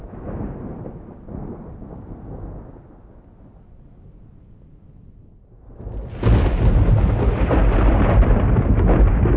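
Thunder rumbling during a lightning storm. About six seconds in, a sudden, much louder clap of thunder breaks and keeps rolling.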